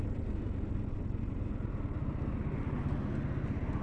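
KTM Duke's single-cylinder engine running steadily on the move, a low, rapidly pulsing rumble, with wind rushing over the helmet-mounted microphone.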